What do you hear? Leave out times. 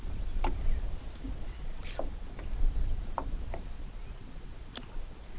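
Wind buffeting the microphone with a low rumble, and small waves slapping against a small fishing boat's hull in about ten irregular short knocks.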